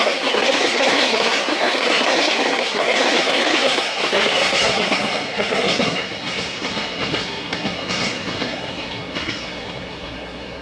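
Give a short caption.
Freight train's container wagons rolling past, wheels clacking rhythmically over rail joints.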